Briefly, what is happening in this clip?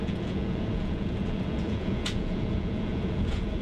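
Cabin noise of a Boeing 737-800 taxiing: the steady hum of its CFM56 engines at low thrust and the rumble of the landing gear rolling over the pavement, with a few sharp knocks as the wheels cross taxiway joints.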